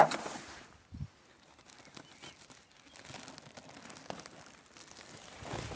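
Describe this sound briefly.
Rustling and crumpling of a cloth hive cover being handled as a beehive is opened, with a few knocks.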